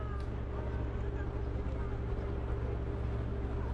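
Street traffic with a nearby vehicle engine idling as a steady low hum, and faint voices of passers-by.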